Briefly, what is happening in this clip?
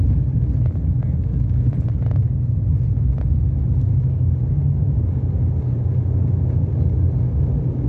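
Low, steady cabin drone of an ATR 42-600's Pratt & Whitney PW127M turboprop engines and propellers, heard inside the cabin at a window seat beside the propeller as the aircraft rolls on the ground after landing.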